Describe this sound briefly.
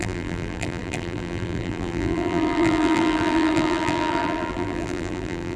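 KRL commuter electric trains running through a station with a steady rumble and scattered clicks of wheels over rail joints.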